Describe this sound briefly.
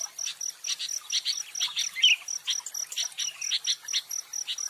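An insect chirping in a steady, rapid, even pulse, with birds chirping over it and calling more loudly now and then.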